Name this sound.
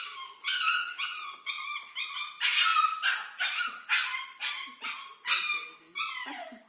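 puppy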